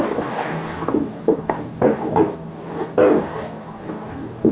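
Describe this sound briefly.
A puppy pawing and pushing at a cardboard drinks box: irregular knocks, scrapes and rustles of cardboard, with paws on a hardwood floor.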